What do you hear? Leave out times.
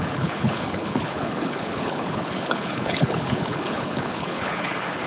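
River water lapping and flowing, faint, with a few small knocks.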